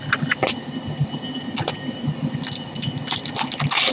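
Trading cards being handled and sorted in gloved hands: a run of quick clicks and snaps, sparse at first and coming thick and fast about three seconds in.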